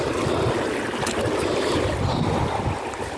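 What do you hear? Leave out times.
Shallow river rushing steadily over a stony bed.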